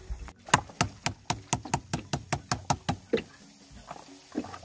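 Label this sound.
knocking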